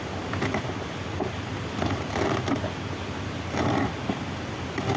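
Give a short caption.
Allen key working the fixing screws out of a BMW E90 accelerator pedal assembly: irregular small metal clicks and scrapes, with hands handling the pedal base and footwell trim.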